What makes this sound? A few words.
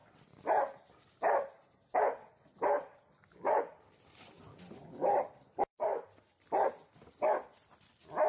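dog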